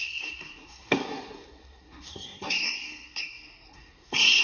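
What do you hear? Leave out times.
Indoor tennis rally on a hard court.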